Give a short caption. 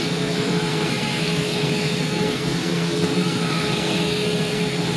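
Hoover Preferred/Spirit upright vacuum cleaner running on carpet.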